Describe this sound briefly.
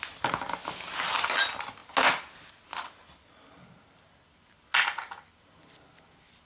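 Small hard parts being handled on a wooden workbench.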